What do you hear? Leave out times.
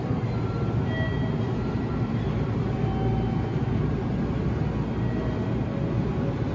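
JR Central 313 series electric train running slowly into the station and passing beneath: a steady low rumble of wheels and motors, with a few faint, brief high tones.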